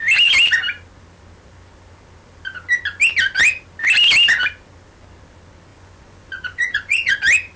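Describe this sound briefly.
Cockatiel singing: one short chirp.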